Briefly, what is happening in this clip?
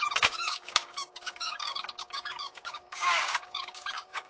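Pneumatic pop-rivet gun cycling again and again as rivets are set in a sheet metal body panel.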